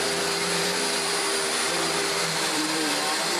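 Panasonic MC-E42N bagged upright vacuum cleaner's 650-watt motor running at full power on carpet, a steady loud rush of air with a high whine. Its lower hum shifts slightly in pitch near the end as the machine is stood upright.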